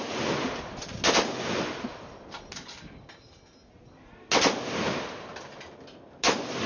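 Belt-fed M30 machine gun firing four loud reports, spaced irregularly over several seconds, each echoing briefly under the range's roof.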